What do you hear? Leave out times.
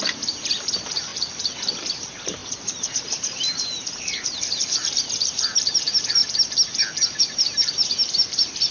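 Bush ambience.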